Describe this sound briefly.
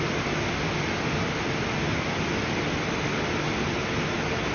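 Steady noise of running industrial plant machinery: an even rushing sound with faint steady hums in it.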